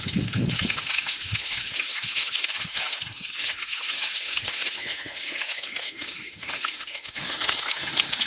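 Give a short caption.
Raw eggs sizzling and spitting in hot oil in a wide aluminium pot, a steady hiss full of small crackles as eggs are cracked in and stirred.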